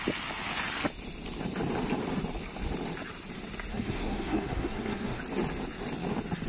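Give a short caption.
Night forest ambience.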